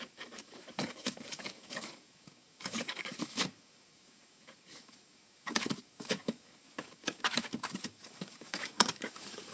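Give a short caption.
Claws scratching and tapping on a cardboard box as a Sphynx cat paws through a slot in its side.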